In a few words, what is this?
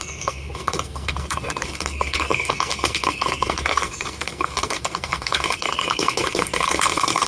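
fork whisking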